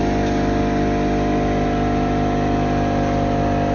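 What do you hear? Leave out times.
Enshu E130 vertical machining center running: a steady machine hum made of many tones at once, some of the higher ones drifting slightly in pitch.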